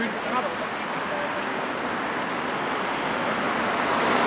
Great Victoria St, Belfast, UK - Great Victoria Street-Exit Strategies Summer 2021
Recording of people walking through with their luggage’s, either having left the bus station or heading towards it. There is a lot more traffic either from pedestrians or vehicles, the space is periodically emptied and filled with these instances of modes of travel.
Northern Ireland, United Kingdom, 28 August 2021, ~15:00